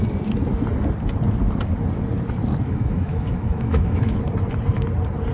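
Steady low outdoor rumble with a faint steady hum and a few faint clicks.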